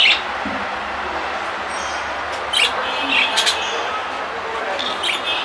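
Pet budgerigars chirping: short, high chirps come in three brief clusters, near the start, about halfway through and near the end, over a steady background hiss.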